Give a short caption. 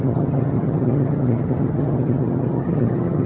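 Steady low hum of a metro station hall, with a few held low tones over an even rushing noise.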